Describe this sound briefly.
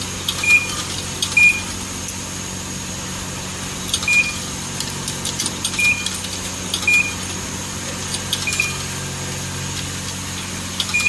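Self-serve car wash pay station giving short single beeps, about nine at uneven intervals, as more money is fed in, with scattered clicks over a steady low hum.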